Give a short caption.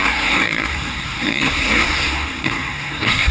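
Dirt bike engine heard from an onboard camera, revving up and down again and again as the throttle opens and closes on a motocross track.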